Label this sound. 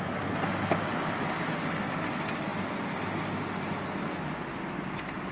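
tractor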